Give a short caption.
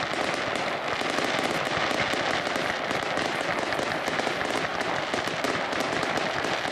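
Aerial fireworks going off in a rapid, continuous barrage of bangs and crackles as shells burst one after another.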